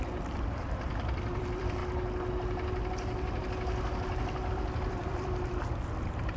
Baoyang Branch Rd, Baoshan Qu, Shanghai Shi, China - Noisy barge in cruise terminal
A simple barge steered by one man and driven by an old retrofitted motor, used to transport passengers in the terminal. We can hear the change of gears. Sound of nearby clapping water
Une barge rudimentaire, pilotée par un homme et équipé d’un ancien moteur, bruyant. La barge est utilisée pour transporter des passagers dans le terminal. On peut entendre les changements de vitesse du moteur. Bruit d’eau sur la berge.